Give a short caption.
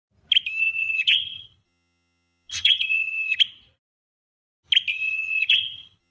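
Ashy tailorbird singing.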